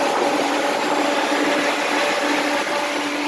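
Dual electric radiator cooling fans running steadily, a rush of air over a steady motor hum. They are switched on through their relay by grounding the relay's signal wire, which shows the wiring works.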